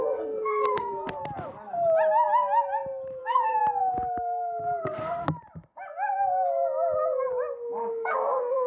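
Small Chihuahua-type dog howling: a run of long, wavering howls that slide down in pitch, with a short break a little past the middle.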